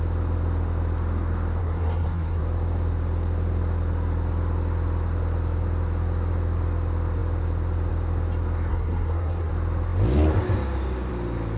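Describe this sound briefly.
2016 Ford Focus ST's turbocharged 2.0-litre four-cylinder heard at the exhaust tips, idling steadily.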